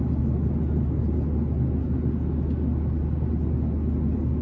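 Steady low rumble of a Boeing 737-800's CFM56 jet engines and airflow, heard inside the passenger cabin, holding an even level throughout.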